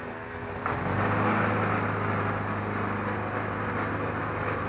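A motor starts abruptly about half a second in and runs steadily with a low hum and a rushing noise.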